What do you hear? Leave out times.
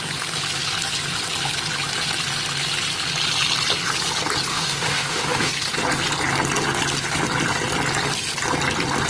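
Bathtub tap running into a filling tub, a steady rush of water.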